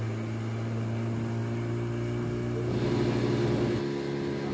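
Outboard motor of a small open boat running steadily under way, a constant engine hum over the rush of water and wind.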